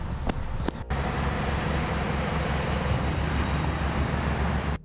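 Quick footsteps and a jostling handheld camera for about a second, then a steady, loud wind buffeting the microphone with a heavy low rumble, cut off abruptly near the end.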